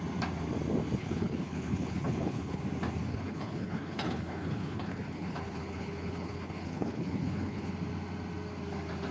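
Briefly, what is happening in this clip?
Hydraulic excavator's diesel engine running under load while it digs, with irregular clattering and scraping of the bucket in sandy soil.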